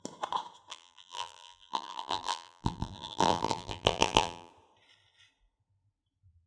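Plastic toy doll being pulled out of a toy bathtub full of candy-coated chocolates and handled: candies clicking and rattling against the plastic, with plastic rubbing and tapping in the hands, as a flurry of small clicks lasting about four seconds.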